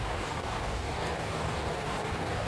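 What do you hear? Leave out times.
Steady rushing rain-like noise with low held tones underneath, most likely a rain-and-thunder ambience track laid over the intro.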